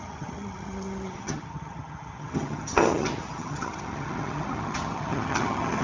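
Geesink Norba rear-loader bin lorry working up the road: a steady low hum from its engine and lifting gear, broken by one sharp bang about two and a half seconds in. Near the end a passing car's engine and tyre noise rises as it approaches.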